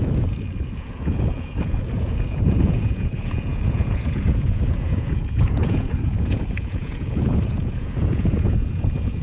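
Wind buffeting the camera microphone and tyres rumbling over the dirt as a mountain bike rides singletrack, with a couple of sharp clicks or rattles about six seconds in.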